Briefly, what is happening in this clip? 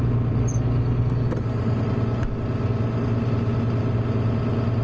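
Tractor engine running steadily.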